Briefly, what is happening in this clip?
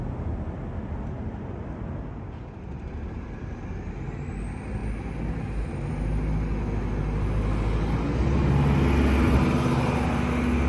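Gillig Phantom diesel city buses pulling away, engines running hard under acceleration, with a high whine that rises and falls.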